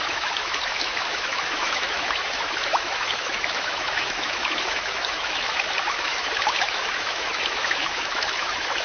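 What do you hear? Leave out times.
A small waterfall running steadily with light rain falling, the two blending into one even rush of water with scattered faint drop ticks.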